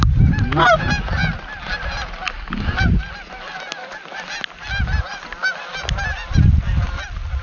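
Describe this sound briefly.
Canada geese honking.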